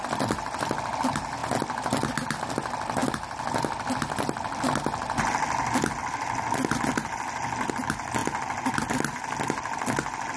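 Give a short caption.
Miniature OKMO/Microcosm model hit-and-miss petrol engines running.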